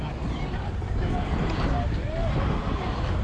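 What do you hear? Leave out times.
Wind buffeting the microphone and the rolling rumble of inline skate wheels on an asphalt pump track as the skater rides, with faint voices of people nearby.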